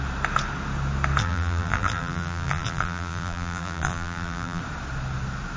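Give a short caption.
Computer keyboard typing.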